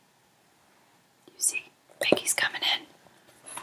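Mostly near silence, then a faint whispered voice for about a second, a little past halfway through.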